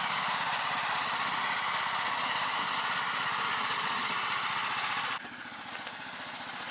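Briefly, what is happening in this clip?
Engine of a Rybak motorized towing sled (motodog) running steadily with a fast even pulse.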